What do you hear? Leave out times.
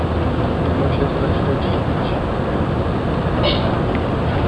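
Steady engine and road rumble inside a moving bus's cabin, with a few faint rattles.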